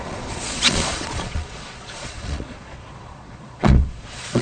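Soft handling and rustling sounds, then a car door of the Mercedes-AMG GT 63 S 4-Door shutting with one loud thud about four seconds in, followed by a smaller knock.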